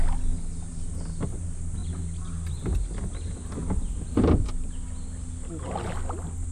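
Steady electric hum of a bass boat's trolling motor, with a few short knocks, the loudest about four seconds in.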